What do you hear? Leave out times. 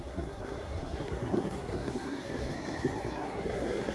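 Heavy trucks running at speed on the road: a steady engine and tyre rumble that swells and eases as a tanker truck overtakes another truck, with a few short knocks.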